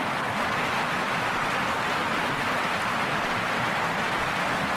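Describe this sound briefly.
Shallow, rocky mountain river running steadily over and around rocks: an even rush of water with no breaks or distinct splashes.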